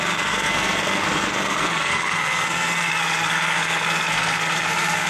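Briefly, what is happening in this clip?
2013 Lehr 5 hp propane-fuelled four-stroke outboard motor running steadily, a good-running engine that is quiet for a four-stroke.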